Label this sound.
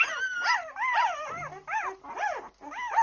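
puppy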